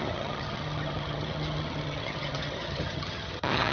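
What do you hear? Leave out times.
A sports car's engine revving up as the car accelerates.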